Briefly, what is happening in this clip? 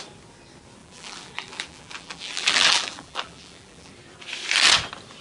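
Pages of a spiral-bound notebook being turned by hand.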